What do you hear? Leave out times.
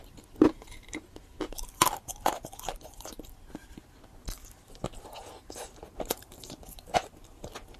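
Close-up crunching and chewing of chalk eaten off a spoon: many sharp, irregular crunches as the pieces are bitten and ground between the teeth.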